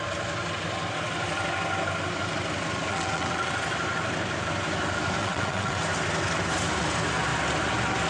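CC 201 diesel-electric locomotive approaching with carriages, its engine drone growing steadily louder as it nears.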